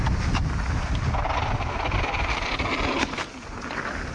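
Wind buffeting the microphone of a helmet or bike-mounted camera on a mountain bike riding fast downhill, with tyre hiss and sharp knocks and rattles as the bike goes over rough ground.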